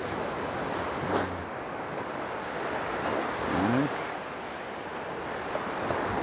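Sea surf: low waves breaking and washing in the shallows, a steady rushing that swells and eases.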